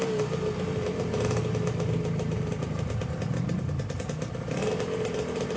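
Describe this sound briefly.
Kawasaki KMX125 two-stroke single-cylinder engine idling steadily.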